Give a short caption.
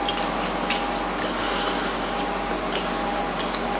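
A person chewing a mouthful of pancake: scattered soft, wet mouth clicks and smacks over a steady background hiss with a faint hum.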